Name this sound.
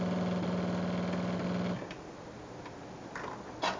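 espresso machine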